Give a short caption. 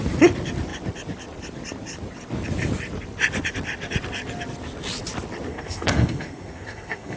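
A man's stifled laughter: short breathy, panting bursts of laughing held back behind a hand, with a couple of brief louder squeaks of laughter.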